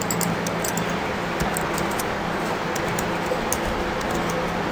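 Computer keyboard typing: scattered, faint key clicks over a low, steady hum.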